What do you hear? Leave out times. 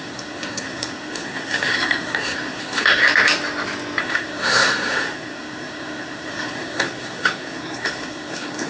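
Knife cutting through a no-bake cheesecake.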